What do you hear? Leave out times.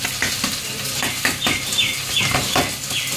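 Hands patting and pressing a cooked lentil-paste mixture for dhoka flat in a steel plate.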